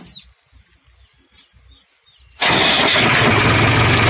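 Tractor diesel engine starting: after a faint click near the start and a couple of quiet seconds, it fires suddenly about two and a half seconds in and runs steadily with a low, even hum.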